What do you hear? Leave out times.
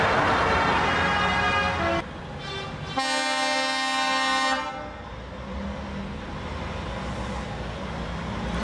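Convoy of tow trucks driving past, their diesel engines running.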